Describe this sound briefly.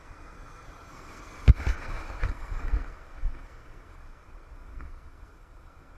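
Surf waves washing and splashing against a wading angler, close to the microphone, over a low rumble.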